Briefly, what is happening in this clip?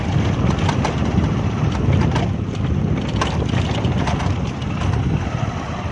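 A vehicle running along a rough dirt road, with wind rumbling on the phone's microphone.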